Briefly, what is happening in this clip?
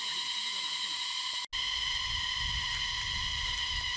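Insects droning steadily in forest.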